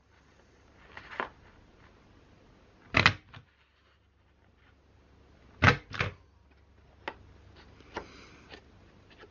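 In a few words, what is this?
paper punch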